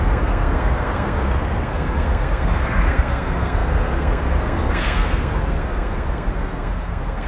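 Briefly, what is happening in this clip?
Outdoor ambience: a steady low rumble under a noise bed.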